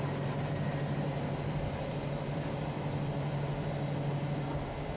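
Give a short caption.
Electric NS Sprinter train standing at the platform, its onboard equipment giving a steady low hum.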